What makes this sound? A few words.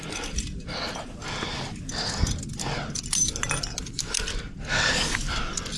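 carabiner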